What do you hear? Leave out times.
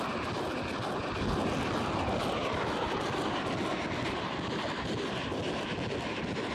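Tracked multiple rocket launcher firing a ripple salvo: a loud, continuous rocket roar that holds steady.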